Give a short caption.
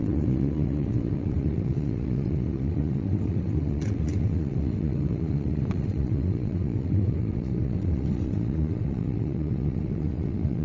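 Steady low rumble of jet engines and airflow heard inside the cabin of an Airbus A320-family airliner descending on approach.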